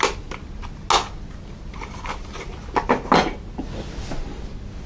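An AA battery being pressed into a quartz clock movement, with a couple of sharp clicks, the loudest about a second in. Then a few light knocks near the middle as the 3D-printed plastic stand is turned over and set down on a wooden table.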